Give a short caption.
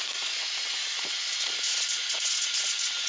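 Gravity-feed paint spray gun hissing in short bursts as base coat is sprayed onto a steel truck grille.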